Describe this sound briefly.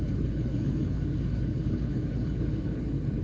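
Jet airliner cabin noise in flight: a steady low drone of the engines and rushing airflow, with a faint steady high whine above it.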